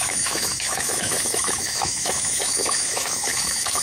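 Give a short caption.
Dogs eating rice off newspaper: irregular, quick smacking and chewing clicks.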